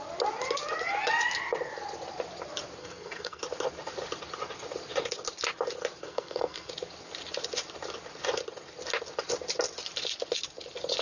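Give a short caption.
Paper and thin cardboard tearing and crackling as the glued top layer of a cardboard eyeshadow palette is peeled off by hand: an irregular string of sharp crackles.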